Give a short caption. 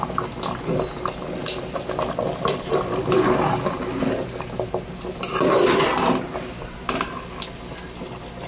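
Saba bananas in sugar syrup bubbling at a boil in a metal pot, a steady fizzing with small pops. Five louder clinks of a utensil against the pot stand out.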